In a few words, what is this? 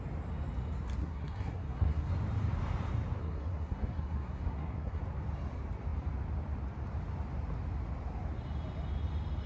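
outdoor ambience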